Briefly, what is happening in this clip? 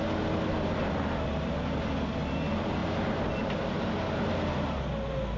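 Heavy construction machine's engine running, its pitch rising and falling as it works, with a backup alarm beeping in runs through roughly the first two-thirds.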